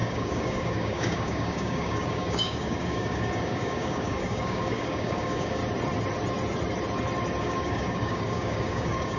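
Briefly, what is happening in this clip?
TCM hydraulic metal-chips briquetting press running.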